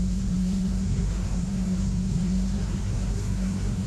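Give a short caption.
A passenger ferry's engines running with a steady low hum, with the wash of water and wind over it.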